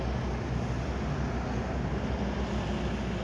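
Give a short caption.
Iveco ACCO garbage truck's diesel engine as the truck drives away, a steady low rumble with road noise that slowly fades.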